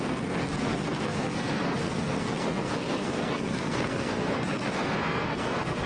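Kerala temple fireworks (vedikettu) going off in a dense, unbroken barrage: bangs and crackling so close together that they merge into one steady, loud din.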